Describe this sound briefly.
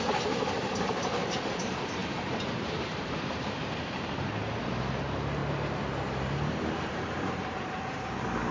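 Freight train cars rolling past, wheels clattering on the rails.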